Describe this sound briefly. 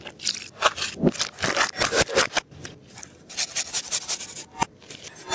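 Kitchen cooking sounds.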